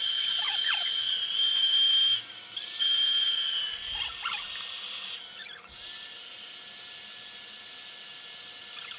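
Small battery-powered electric air pump whining steadily as it inflates a Naturehike air sleeping mat. The whine stops briefly at about two and a half seconds, and after a break about six seconds in it carries on fainter. A few faint short squeaks sound over it.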